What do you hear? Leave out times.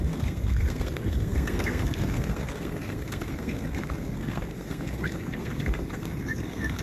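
Wind rumbling on the microphone and water lapping at the bow of a small sailing dinghy under way, with scattered small ticks and splashes and a few faint bird chirps.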